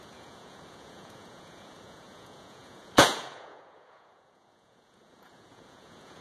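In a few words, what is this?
rifle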